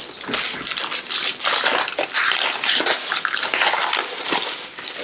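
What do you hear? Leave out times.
Clear plastic shrink-wrap being torn open and pulled off a boxed magazine pack, crinkling and crackling continuously.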